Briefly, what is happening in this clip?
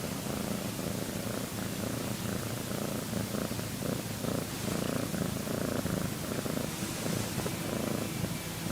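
Domestic cat purring steadily, close up.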